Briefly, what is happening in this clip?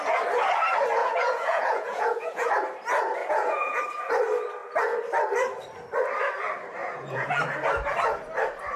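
Many dogs barking and yipping at once in a continuous overlapping chorus, with no let-up.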